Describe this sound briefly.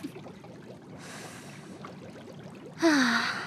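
A woman breathes in.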